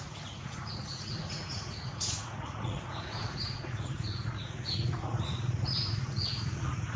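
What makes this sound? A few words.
animal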